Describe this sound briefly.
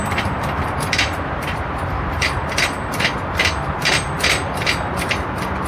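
Mechanical clicking in irregular runs of quick clicks, as from a hand tool being worked.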